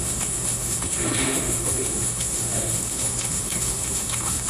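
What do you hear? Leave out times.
Cat chewing and licking at a slice of watermelon: scattered faint clicks and smacks.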